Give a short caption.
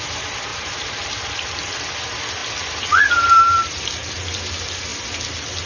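Water spraying steadily from a shower head onto a bathing eclectus parrot.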